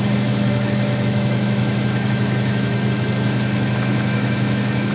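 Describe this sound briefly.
CNC wood lathe running with its spindle turning a wooden bowl blank while cutting it: a steady motor hum over a constant hiss.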